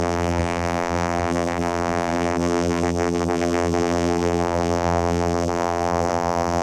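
Steady rushing noise of wind with a distant low vehicle rumble underneath.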